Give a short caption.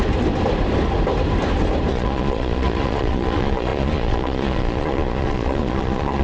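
KiHa 147 diesel railcar running between stations, heard inside the cabin: a steady drone of diesel engine and wheels on rails, with scattered clicks from the wheels crossing rail joints.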